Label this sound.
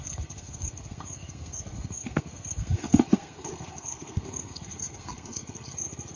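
insect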